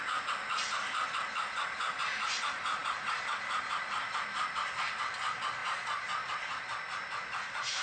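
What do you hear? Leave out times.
Sound decoder (Tsunami2) in a brass model Santa Fe 2-8-0 steam locomotive playing rhythmic steam exhaust chuffs as the train runs, with a few brief clicks.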